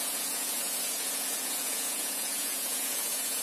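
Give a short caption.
Engine-driven table circular saw (serkel) running steadily while ripping a wooden plank into thin boards.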